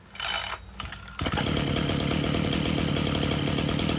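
Mitsubishi TL261 26cc two-stroke brush-cutter engine, 33 mm bore, started with a pull of the recoil starter: it catches about one and a half seconds in and runs steadily with a fast, even beat.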